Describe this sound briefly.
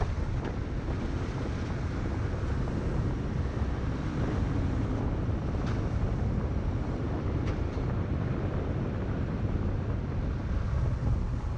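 A car driving on a gravel road, heard from a camera mounted on the outside of the car: steady, low wind rumble on the microphone mixed with tyre noise on gravel.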